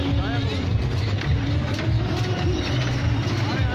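Children's fairground ride running: toy cars rolling around a rail track with a steady low rumble and scattered clicks, under crowd chatter and children's voices.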